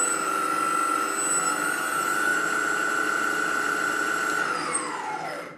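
Electric skateboard motor spinning with a steady whine, driven from the handheld remote. Near the end the whine falls quickly in pitch as the motor slows almost to a stop, then it cuts off.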